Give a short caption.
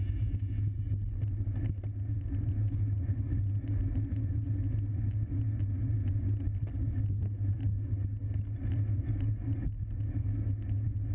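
Steady wind and road rumble on a camera riding with a bicycle at racing speed, with many small clicks and rattles from the bike and road surface.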